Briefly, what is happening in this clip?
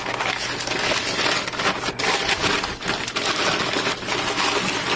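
Newspaper wrapping crinkling and rustling as it is pulled off a motorcycle fairing by hand, a continuous run of paper crackle.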